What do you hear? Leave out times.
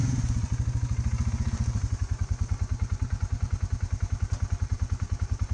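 ATV engine running as the quad pulls in and stops, settling to an even idle.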